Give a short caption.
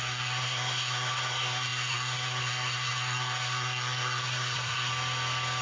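PM-25MV milling machine running a CNC cut.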